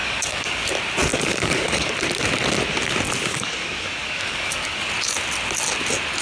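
Crunchy Flamin' Hot Cheetos being chewed: a run of crisp crunches for about three seconds, then a few more a couple of seconds later.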